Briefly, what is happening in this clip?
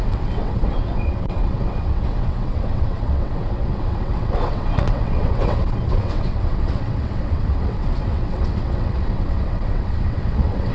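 Running noise inside an SAT721-series electric multiple unit: a steady, loud low rumble of wheels on rail with a faint steady hum, broken now and then by sharp clicks from the track.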